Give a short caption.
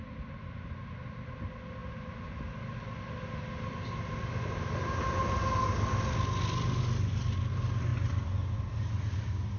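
Double-stack intermodal freight train.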